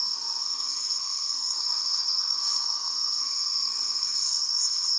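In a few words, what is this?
insects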